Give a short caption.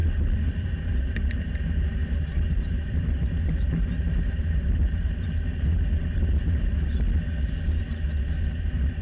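Steady, heavy wind rumble on a handlebar-mounted camera's microphone during a bicycle ride along a highway, with road traffic noise beneath it.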